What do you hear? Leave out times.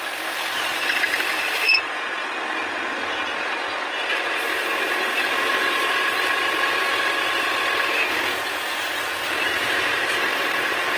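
Metal lathe running while a cutting tool turns down a rusty steel bar held between chuck and tailstock centre, a steady machining noise with thin high ringing tones from the cut coming and going.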